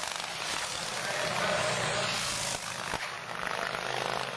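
Pre-1910 board-track racing motorcycles running at speed, several engines sounding together as the pack goes past, with a single sharp crack about three seconds in.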